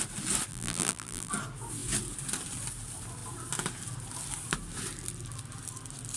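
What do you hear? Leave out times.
Woven plastic sack full of wheat-straw chaff rustling and crinkling as it is pushed and tipped into a bird cage, with the straw crackling.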